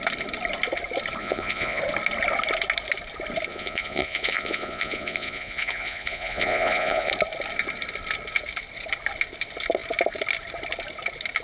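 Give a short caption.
Muffled underwater sound heard through a GoPro's waterproof housing: water sloshing and gurgling around the camera, with scattered sharp clicks.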